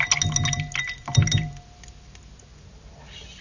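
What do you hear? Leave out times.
A paintbrush swished and tapped in a glass of water, clinking against the glass.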